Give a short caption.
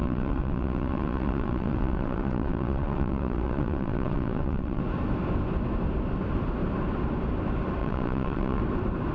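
Steady road and engine noise inside a car cruising at highway speed, a constant low drone with no sudden events.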